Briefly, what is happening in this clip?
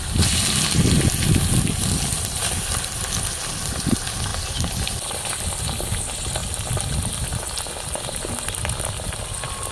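Pieces of goat liver sizzling as they fry in hot mustard oil with browned onions in a metal kadai, a metal spatula scraping and stirring them against the pan.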